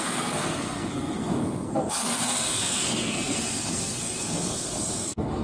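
Loud hiss of compressed air venting from a Nankai electric train's brakes as they are set to emergency braking during the end change at the terminus. A second, stronger blast comes about two seconds in, and the sound cuts off suddenly near the end.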